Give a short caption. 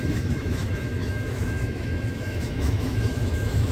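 Container freight train's cars rolling past: a steady, loud rumble of steel wheels on rail with clicks over the rail joints, and a steady high-pitched tone above it.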